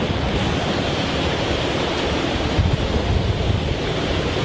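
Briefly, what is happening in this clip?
Water pouring over a river weir: a steady, loud rush of white water.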